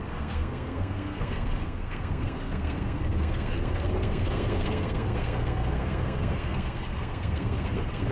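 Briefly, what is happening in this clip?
Hyundai natural-gas town bus accelerating, heard from inside the cabin.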